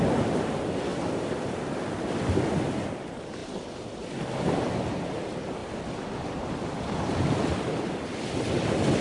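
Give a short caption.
Distant ocean surf.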